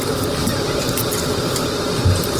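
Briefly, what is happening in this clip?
A steady low hum, with scattered faint clicks and rustles as the plastic toy is handled.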